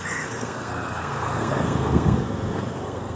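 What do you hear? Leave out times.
Clicks and rustling of things being handled in a bag.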